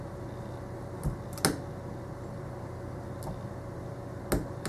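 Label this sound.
lock pick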